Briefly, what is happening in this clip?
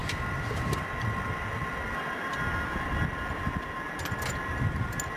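Steady high whine of jet turbines running on an airfield flight line, with a gusting low rumble of wind on the microphone and a few small clicks.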